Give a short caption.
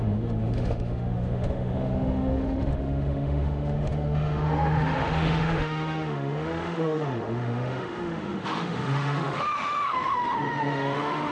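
Fiat 131 rally car's engine revving hard and dropping back through gear changes, with a deep rumble heard from inside the cabin.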